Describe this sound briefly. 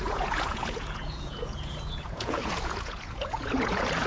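Kayak paddle strokes.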